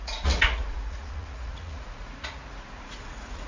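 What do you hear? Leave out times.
Handling noises from a bicycle in a repair stand.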